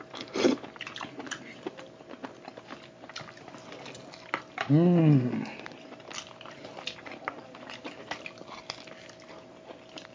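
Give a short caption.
Close-up eating sounds.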